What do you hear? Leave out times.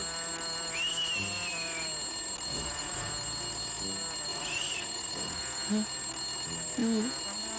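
Alarm clock ringing steadily without a break, an annoying high ring going off as a wake-up alarm.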